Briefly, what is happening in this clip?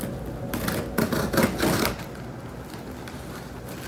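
A cardboard shipping box and its packing being handled and opened.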